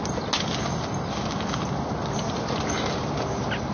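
A single sharp click about half a second in, over faint handling noise, as a solid PVA bag of carp bait is packed in a plastic loading tube.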